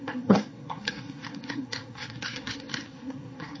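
Small metal accessories and the plastic body of an electric planer being handled and fitted together: one sharp knock about half a second in, then a run of light clicks and taps.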